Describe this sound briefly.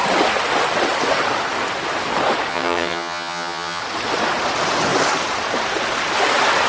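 Water: gentle lapping with many small drips and splashes.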